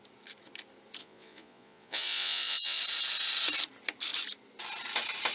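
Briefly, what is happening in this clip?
Cordless drill boring into the metal of a vehicle frame, the bit cutting and throwing shavings.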